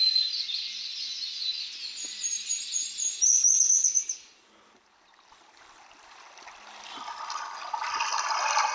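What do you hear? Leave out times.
Rainforest nature ambience.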